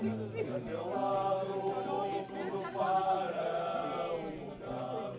jantar em Trás-os-Montes